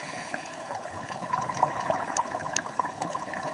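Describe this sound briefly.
Underwater sound of a scuba diver's breathing.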